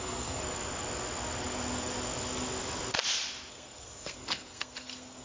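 A single shot from a Hatsan Model 95 .25-calibre break-barrel spring-piston air rifle about three seconds in: one sharp crack, after which a steady hiss drops away. A few light ticks follow.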